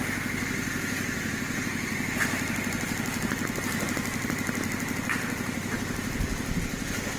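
A small engine idling steadily, with a few faint clicks.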